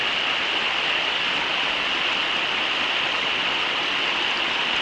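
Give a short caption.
Steady rush of flowing river water, even throughout with no splashes or other sounds standing out.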